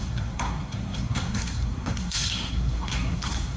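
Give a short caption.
Light clicks and ticks of a Siberian husky's claws on a tile floor, irregular.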